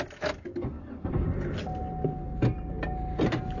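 Car keys jangling with a few sharp clicks, then from about a second in a car engine runs with a steady low hum.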